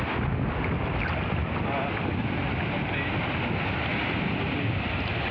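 Wind buffeting the microphone with a constant low rumble, over the wash of sea water.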